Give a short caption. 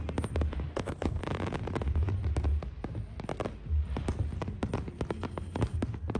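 Fireworks display.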